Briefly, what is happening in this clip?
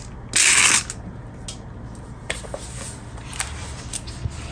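Small divination stones rattled and clattering as they are handled.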